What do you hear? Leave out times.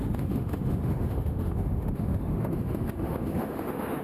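Wind buffeting the microphone of a camera worn during a tandem parachute descent under canopy: a loud, steady, low rumbling rush with rapid irregular flutter.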